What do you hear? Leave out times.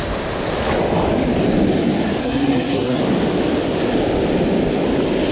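Heavy surf breaking and washing up the sand, with wind noise on the microphone.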